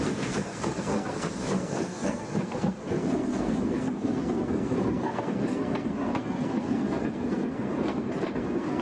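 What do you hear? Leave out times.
Steam locomotive pulling away from a standstill.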